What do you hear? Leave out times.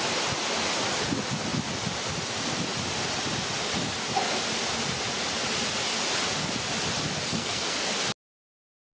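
Pakodas deep-frying in a large kadai of oil, a steady sizzle, mixed with water pouring from a hose into a metal pot.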